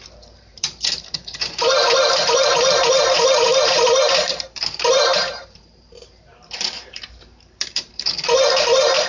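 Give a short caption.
Coins clinking as they are scooped from a toy slot machine's payout tray and dropped into its coin slot.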